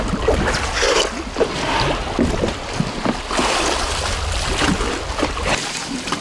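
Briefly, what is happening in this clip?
Open-ocean water sloshing and splashing around a small boat, with wind on the microphone and a steady low rumble.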